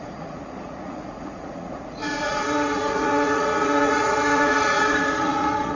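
Diesel locomotive's multi-tone horn sounding one long blast of several steady notes at once, starting about one and a half seconds in and lasting about four seconds.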